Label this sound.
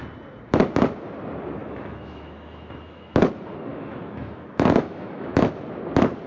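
fireworks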